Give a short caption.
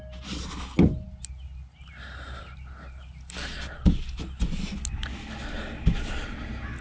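Knocks and thumps of a hand pressing and patting fish fillets into a plastic plate of breadcrumbs on a plastic tabletop, with faint crumb rustling between.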